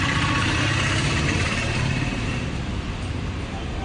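A motor vehicle's engine running close by, loudest at first and then gradually fading away.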